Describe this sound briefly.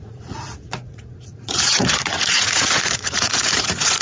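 Scattered light clicks and taps as photocards and a clear plastic case are handled.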